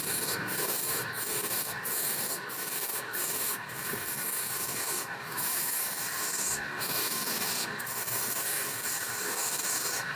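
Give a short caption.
Turning tool cutting into a large wooden cylinder spinning on a lathe: a continuous scraping hiss as shavings peel off, broken by many brief gaps where the tool lifts off the wood.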